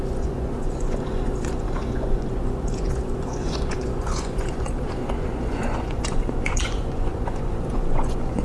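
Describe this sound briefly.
Close-miked chewing and biting of steak and asparagus: irregular wet mouth clicks and soft crunches.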